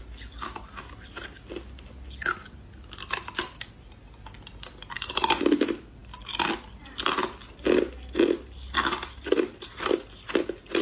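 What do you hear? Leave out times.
Hard clear ice chunks being bitten and chewed: a close, quick run of sharp crunches and cracks.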